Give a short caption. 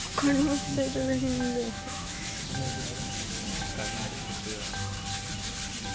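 A temple elephant's hide being scrubbed during its bath: steady, rhythmic rubbing strokes.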